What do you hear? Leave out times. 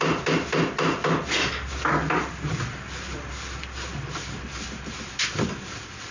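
Hands teasing and working loose upholstery stuffing fibre over a taut jute-covered sofa seat.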